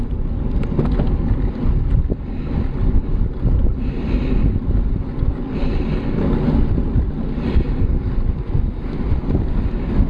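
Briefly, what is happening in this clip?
Steady wind rush and low rumble on the microphone of a bicycle-mounted camera moving at about 15 mph.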